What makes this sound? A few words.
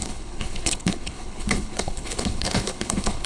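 cat claws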